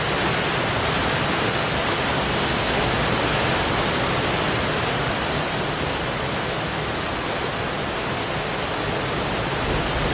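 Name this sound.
ocean waves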